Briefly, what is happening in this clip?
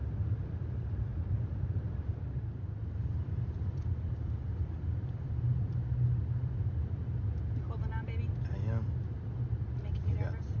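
Steady low rumble of road and engine noise inside the cabin of a 2008 Lexus LS 460 L cruising along a country road.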